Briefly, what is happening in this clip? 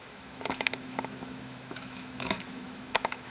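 Camera handling noise.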